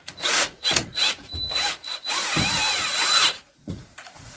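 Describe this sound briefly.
Cordless drill driving into a PVC window frame as it is fixed into the wall opening.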